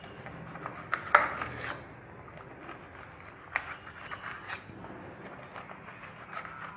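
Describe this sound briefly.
Kitchen knife slicing through a steamed, rolled colocasia-leaf roll.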